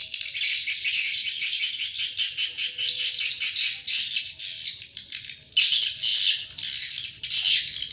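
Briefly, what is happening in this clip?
Swiftlet lure call (suara panggil walet) played from the loudspeakers of a swiftlet house: dense, high-pitched twittering chirps.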